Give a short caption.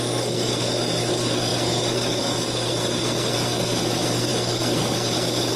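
12-inch Craftsman (Atlas-built) metal lathe running with a cutoff tool parting off a round blank.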